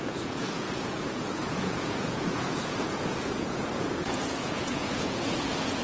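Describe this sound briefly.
Steady sea surf washing against the shore, mixed with wind buffeting the microphone.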